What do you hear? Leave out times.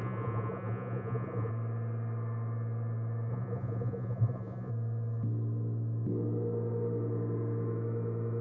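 Large tuned planet gong (a moon gong) played with a soft fluffy mallet.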